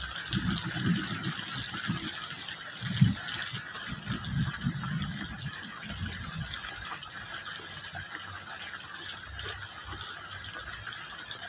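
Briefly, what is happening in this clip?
Steady rain falling on tree and banana leaves, a dense even patter of drops.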